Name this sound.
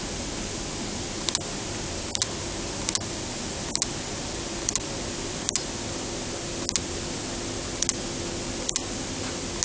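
clicks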